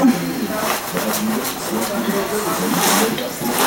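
A woman clearing her throat, loud and short, right at the start, followed by quiet talk and murmuring voices.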